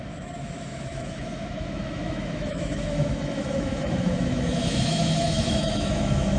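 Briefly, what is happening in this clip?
NSW TrainLink V set double-deck intercity electric train pulling into a station platform, growing steadily louder as it comes closer.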